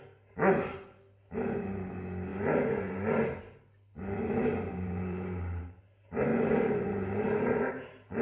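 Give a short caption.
Doberman growling at its own reflection in a mirror, which it takes for an intruding dog.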